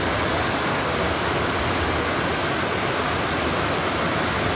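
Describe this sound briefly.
Steady rush of a small waterfall: water cascading down a natural slide of smooth rock slabs and spilling into a pool.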